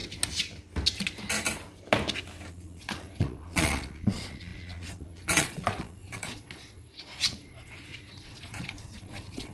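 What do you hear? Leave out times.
Labrador puppies scrambling about inside a plastic pet transport crate: scattered scrapes, knocks and rattles of claws and bodies against the crate and its wire door.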